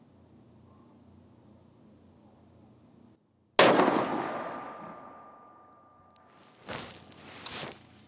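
A Sako S20 Hunter bolt-action rifle in .308 Win fires one shot about four seconds in. The report dies away in a long echo over two or three seconds. Near the end come two short, sharp metallic clicks from the bolt being worked.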